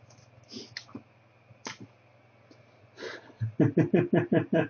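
Light clicks and rustles of a trading card being handled, then a quick run of about a dozen rhythmic scratching strokes, about seven a second, as a marker pen scribbles.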